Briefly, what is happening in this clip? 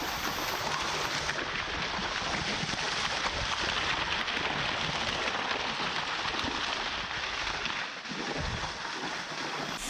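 Waterfall pouring straight down onto a person's head and the camera under it: a loud, steady rush of falling water.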